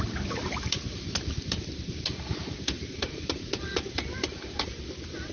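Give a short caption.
Split-bamboo darki fish trap being shaken and knocked to empty the catch.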